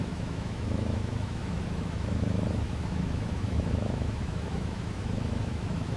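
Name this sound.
cat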